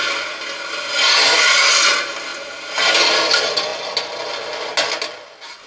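Hands rubbing and crinkling a sheet of crumpled paper, in several rustling, crackly swells a second or two long, with a short lull just before the end.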